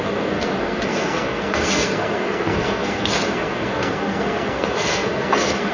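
A steel spoon scraping thick palkova against steel cookware: about five short scrapes, with a light knock near the end.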